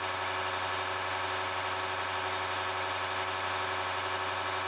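Bosch H-series eight-cylinder inline diesel injection pump running on a Bosch test bench, the bench drive and pump giving a steady mechanical hum with a dense hiss over it, no change in speed.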